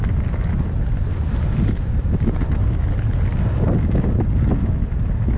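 Wind rushing over an action camera's microphone on a mountain bike descending a dirt singletrack at about 23 km/h: a loud, steady low rumble, with faint ticks and rattles from the bike running over the trail.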